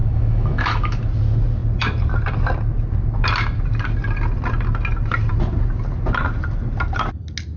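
Short pieces of dry kindling wood knocking and clattering against each other as they are stacked into a steel fire pit, a sharp clack every second or so over a steady low rumble.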